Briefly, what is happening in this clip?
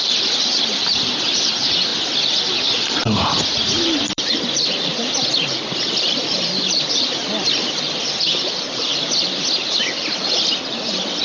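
A chorus of small birds chirping continuously, many short high chirps overlapping.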